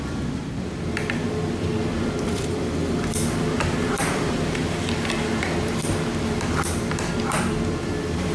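Kitchen scissors cutting through a thin egg omelette topped with raw sliced onion, giving a series of sharp, irregular snips about a second apart.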